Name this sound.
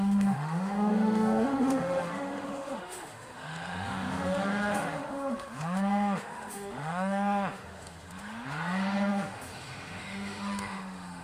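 cattle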